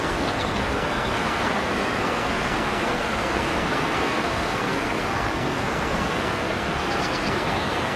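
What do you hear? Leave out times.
Ocean surf.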